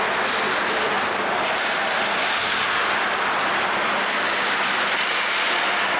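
Game sound of an ice hockey match in an ice rink: a steady, loud wash of noise, with a few brief high scrapes of skates on the ice, over a steady low hum.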